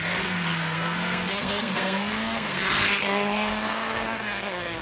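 Rally car engine at high revs passing close on a gravel stage, with a burst of gravel and tyre noise about three seconds in as it goes by. The engine note then climbs as it accelerates away.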